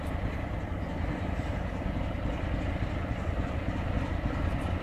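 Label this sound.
diesel locomotive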